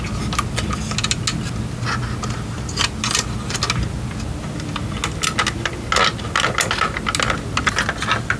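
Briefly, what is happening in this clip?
Small clicks and light clatter of an action figure's plastic and die-cast parts being handled and snapped together, scattered and irregular.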